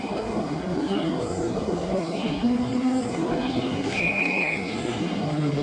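Woodland birds calling: short chirps recur every second or so, and one bright trilled call of about half a second comes a little past the middle. Beneath them runs a low, steady drone of several sustained tones.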